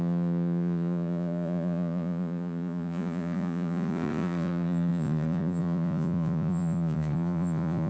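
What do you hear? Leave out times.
Car engine heard from inside the cabin while lapping a race circuit, its note climbing slowly as the car pulls.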